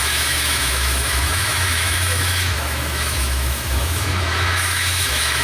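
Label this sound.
welding arc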